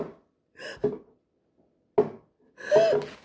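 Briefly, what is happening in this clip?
A person's voice making a string of short non-word vocal sounds, about six, with silence between them.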